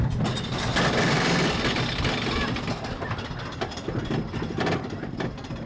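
Small children's roller coaster train rattling and rushing along its steel track, loudest for a couple of seconds starting about half a second in.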